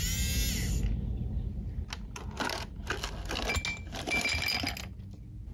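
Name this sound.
ice cubes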